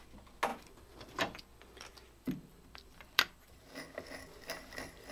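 A few separate knocks and clicks, then the light, quick ticking of a hand-cranked egg-beater drill's gears turning as the bit bores into the wooden gunstock.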